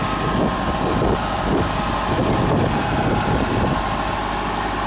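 Tractor engine running steadily while a Stanhay precision seed drill rattles and clatters along behind it, planting. The sound cuts off suddenly near the end.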